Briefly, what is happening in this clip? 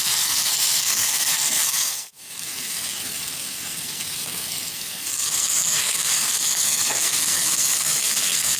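Battered prawns deep-frying in hot oil in a wok: a steady sizzling hiss.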